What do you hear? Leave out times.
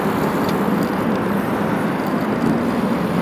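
Steady rushing noise of a bicycle being ridden over paving tiles, heard from the rider's action camera.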